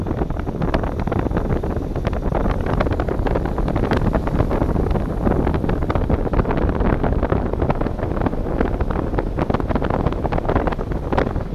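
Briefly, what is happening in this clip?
Wind buffeting the microphone.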